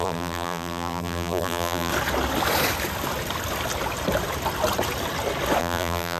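Shallow floodwater pouring and sloshing into a storm drain as its cover is levered open with a pole, with wading splashes and a few sharp knocks about three and a half to four and a half seconds in.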